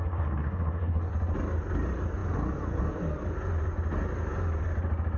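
KTM Duke motorcycle's single-cylinder engine idling steadily, with a low, even pulsing exhaust note.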